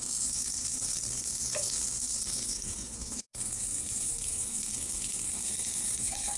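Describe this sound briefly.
Green chilli rings sizzling in a frying pan: a steady crackling hiss with a few faint knocks from a wooden spatula.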